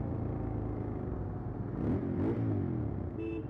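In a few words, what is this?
motorcycle exhaust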